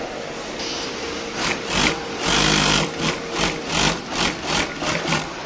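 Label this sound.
sewing machine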